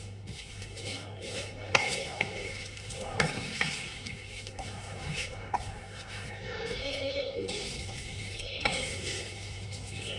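Wooden spoon stirring dry flattened rice (poha) with grated coconut and jaggery in a stainless steel kadai: a continuous rustle and scrape of the flakes, with a few sharp knocks of the spoon against the steel pan.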